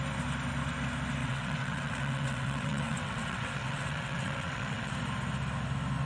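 Small locally built rice combine harvester running steadily as it cuts and threshes rice: a constant engine hum with the din of the machinery.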